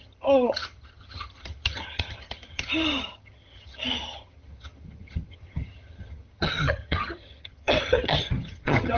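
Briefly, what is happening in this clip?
Chewing and crunching of chili-and-lemon wheat pellet snacks, with coughing and short pained vocal sounds from the chili heat.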